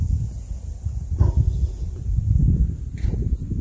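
Low, irregular rumble of wind buffeting a phone's microphone outdoors.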